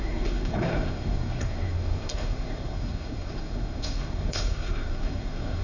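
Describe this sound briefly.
About a dozen sharp, irregularly spaced clicks and taps of a laptop DVD drive and its plastic front cover being handled and fitted.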